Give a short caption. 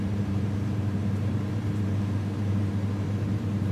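A steady low mechanical hum with a constant hiss over it, and a few faint ticks.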